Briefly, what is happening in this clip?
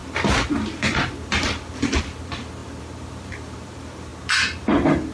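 Scattered light knocks and clicks of someone handling things in a kitchen, out of view.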